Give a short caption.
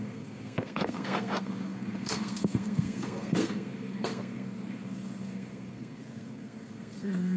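Automatic car wash tunnel machinery heard from inside a car: a steady low hum with scattered knocks and slaps against the car.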